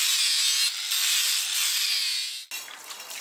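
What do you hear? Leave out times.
Leaf-spring steel cleaver blade being sharpened on a whetstone.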